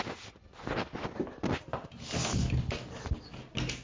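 Handling noise from a phone being picked up and carried: irregular knocks and rubbing against its microphone.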